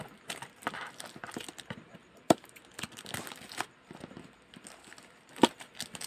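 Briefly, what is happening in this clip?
Plastic wrapping crinkling and being cut with scissors around a cardboard shipping box, with scattered sharp clicks and taps as the box and packing tape are handled.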